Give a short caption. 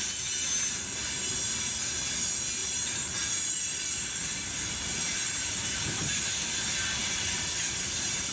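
Freight wagons rolling past close by: a steady rumble of steel wheels on rail.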